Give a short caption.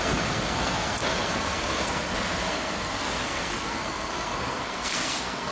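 Vintage New York City subway train rolling slowly into the station, its running noise dying away as it brakes to a stop.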